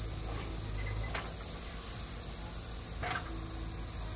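Steady high-pitched insect drone over a low, steady engine rumble, with a sharp knock about three seconds in.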